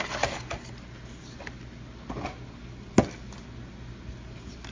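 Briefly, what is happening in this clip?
Handling and opening a card-game structure deck's packaging.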